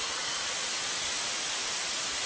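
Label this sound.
core drill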